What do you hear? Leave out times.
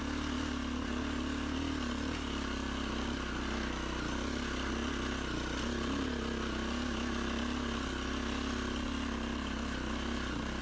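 Dirt bike engine running under way, its note rising and falling with the throttle.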